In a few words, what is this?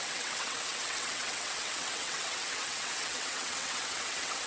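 running water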